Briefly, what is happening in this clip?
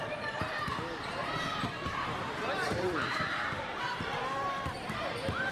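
A basketball dribbled and bouncing on a hardwood gym floor, among many voices calling out across the court. A few brief high squeaks come in along the way.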